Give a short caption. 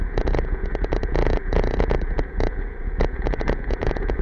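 An e-bike rolls along a gravel path, its tyres crunching over loose stones and the bike rattling, in a dense, uneven rumbling noise.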